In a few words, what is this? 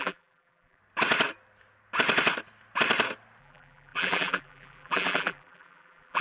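airsoft rifle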